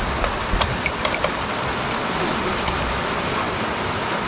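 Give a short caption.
Steady rain, a dense even hiss.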